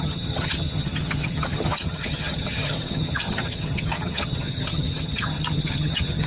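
People eating by hand from banana leaves: scattered small clicks and smacks of chewing and of fingers picking at rice and fish, over a steady background hiss.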